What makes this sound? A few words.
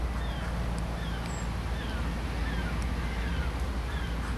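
animal call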